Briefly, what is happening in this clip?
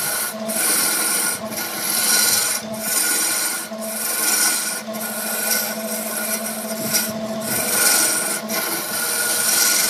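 A Burt wood lathe runs with a steady motor hum while a hand-held turning tool cuts the spinning wooden blank. The cutting makes a continuous scraping, rasping hiss that drops out briefly many times as the tool eases off the wood.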